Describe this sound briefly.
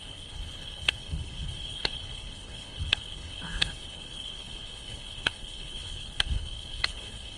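Crickets chirring steadily in one unbroken high band.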